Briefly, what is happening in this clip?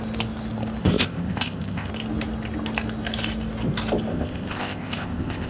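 Close-miked eating sounds: samosa being bitten and chewed, with many short sharp clicks and crunches over a steady low hum.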